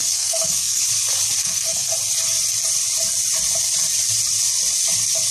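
Chopped red onion sizzling steadily in a hot non-stick frying pan as a spatula stirs it.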